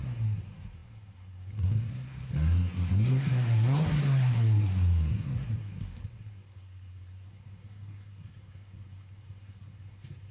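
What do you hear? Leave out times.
Ford Falcon BA wagon's 4.0-litre inline-six running through a 2.5-inch sports catback exhaust: idling.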